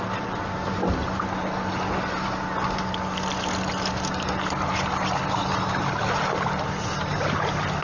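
A boat motor runs with a steady hum. There is a sharp thump about half a second in, and short splashes and knocks near the end as a hooked catfish thrashes at the surface beside the boat.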